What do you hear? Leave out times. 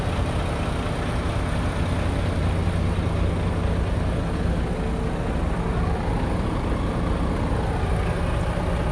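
Scania R tractor unit's diesel engine idling steadily.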